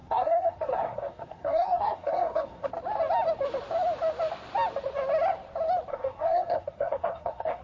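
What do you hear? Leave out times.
A flock of swans on the water calling: a dense, overlapping chorus of bugling honks.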